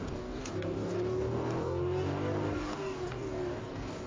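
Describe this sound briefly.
Mercedes CLS 63 AMG's V8 engine heard from inside the cabin, accelerating hard.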